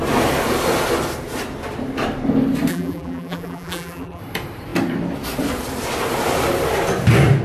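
Toshiba elevator car doors sliding, heard as two spells of rumbling; the second ends in a thud about seven seconds in as the doors shut.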